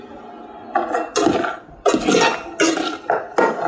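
A slotted metal skimmer clinking and scraping against the side of a metal pot of frying oil as batter-coated peanuts are scooped. The first second is quiet, then about six sharp clatters follow.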